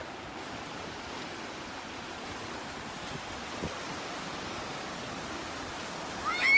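Small waves breaking and washing up a sandy beach in a steady hiss. Near the end comes one short, high-pitched rising squeal, the loudest sound.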